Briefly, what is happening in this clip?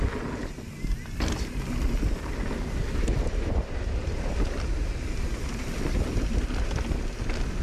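Wind rumbling over the microphone and tyres rolling over dirt and rocks as a mountain bike descends a trail, with a few sharp clatters from the bike along the way.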